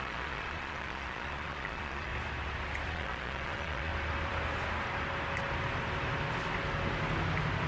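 Steady low rumble of distant road traffic, growing a little louder toward the end, with a few faint clicks.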